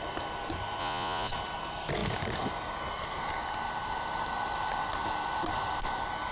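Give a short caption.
Scattered light clicks and knocks as propellers are handled and fitted onto a DJI Inspire 2 drone, a dozen or so spread irregularly, over a steady faint background hiss.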